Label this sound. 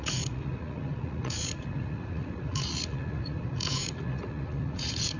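ratchet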